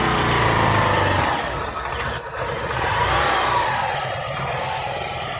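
Motorcycle engine running, strongest in the first second and a half, with a single short sharp click about two and a half seconds in.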